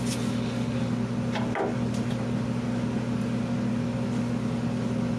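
A steady low electrical hum, like a running fan or appliance motor. A single metallic tool clink comes about one and a half seconds in, and a few more clinks of tools near the end.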